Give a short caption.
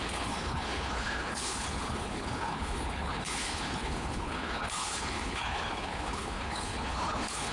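Badminton rackets striking a shuttlecock during a rally.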